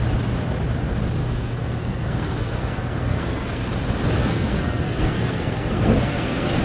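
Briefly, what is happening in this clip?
Wind buffeting the microphone over the steady wash of ocean surf, with a low steady hum underneath.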